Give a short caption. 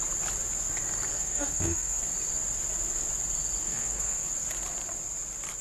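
A steady, high-pitched chorus of insects shrilling, with a few faint knocks from a keep net being handled.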